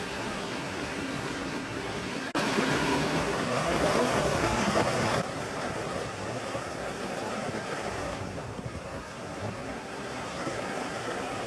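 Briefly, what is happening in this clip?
Rain-swollen desert creek rushing over rock ledges and through rapids: a steady, loud rush of water.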